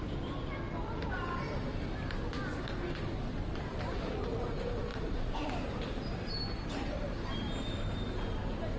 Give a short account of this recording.
At the arrival zone of Marseille airport. The sound of suitcases with different type of transportation roles inside the crowded hall and different type of steps on the stone plated ground. international city scapes - topographic field recordings and social ambiences